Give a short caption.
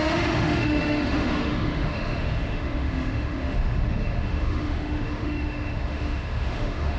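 A train running past, a steady high whine and a lower hum over a loud rush of noise.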